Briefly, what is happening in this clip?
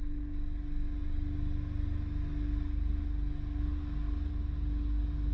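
A low, ominous score drone: one steady held tone over a deep rumble that swells and ebbs.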